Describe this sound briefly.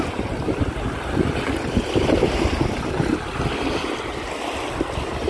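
Small Baltic Sea waves breaking and washing up onto a sandy beach, rising and falling in gentle surges, with wind buffeting the microphone.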